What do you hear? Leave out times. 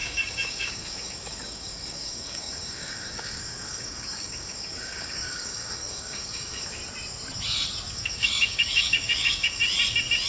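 Chorus of insects chirping: a steady high-pitched trilling throughout, with louder bouts of rapid pulsed chirping coming in a few times.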